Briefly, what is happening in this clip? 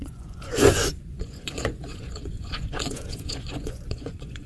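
Close-miked eating sounds of meatballs and beef ribs in spicy broth: irregular chewing, biting and wet mouth noises, with a few louder sharp sounds spread through.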